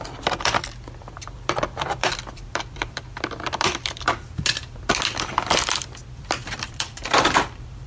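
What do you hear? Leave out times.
Scissors snipping through a clear plastic packaging bag, with the plastic crinkling and rustling as it is handled.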